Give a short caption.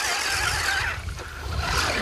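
Electric motors and geartrains of 1/10-scale RC crawler trucks whining unevenly as the trucks climb over rocks and through shallow creek water, rising and falling with the throttle.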